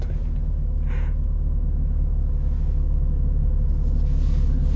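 BMW M4 CS's twin-turbo inline-six and road noise heard from inside the cabin while driving: a steady low rumble, with a higher hiss building up near the end.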